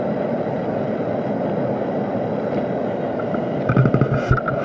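Steady rushing noise, with a few knocks about four seconds in as a knife cuts through cooked pork down onto a plastic cutting board.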